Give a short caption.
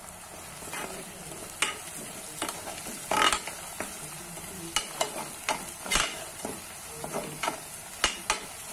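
Onion masala with salt and turmeric frying in oil in a pressure cooker, a steady sizzle, with irregular clinks and scrapes of a steel spoon stirring against the pot.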